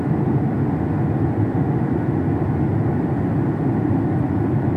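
Jet airliner cabin noise in flight: the steady low rush of the engines and the airflow along the fuselage, heard from a window seat over the wing, even and unbroken.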